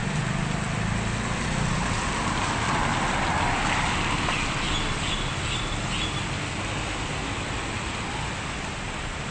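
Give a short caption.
Roadside traffic noise.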